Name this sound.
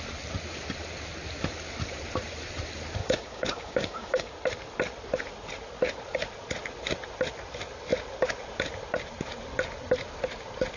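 knocking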